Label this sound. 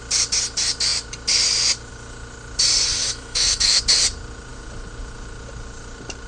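air blow gun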